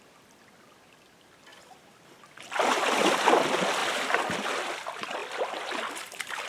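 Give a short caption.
Stream water splashing and swishing around legs wading through a trout stream, in irregular spells.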